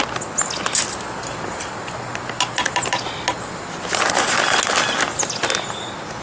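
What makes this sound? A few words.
plastic bag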